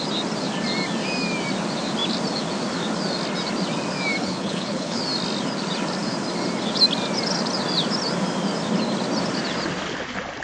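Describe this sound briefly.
Outdoor ambience.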